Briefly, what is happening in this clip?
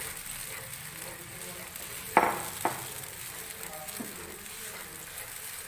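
Onion paste sizzling in hot oil in a kadai as it is stirred with a wooden spatula, just after being added.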